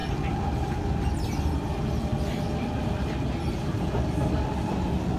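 Kawasaki Heavy Industries C151 train running at speed between stations, heard from inside the car: a steady low rumble of wheels on track with a constant hum above it.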